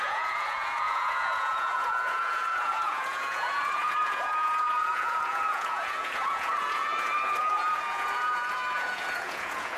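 Audience applauding and cheering, with many shrill, drawn-out shouts and screams riding over the clapping.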